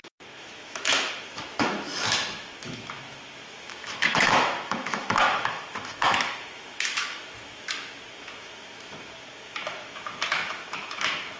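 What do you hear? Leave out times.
Steel parts of a field-stripped Baryshev rifle being handled and fitted back together.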